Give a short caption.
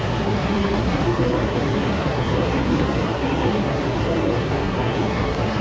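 Fire engine diesel engines running at idle, a loud steady rumble with a constant hum.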